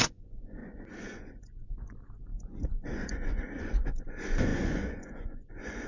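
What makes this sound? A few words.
camera shutter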